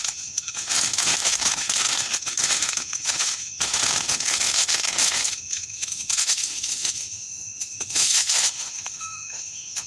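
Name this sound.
plastic packet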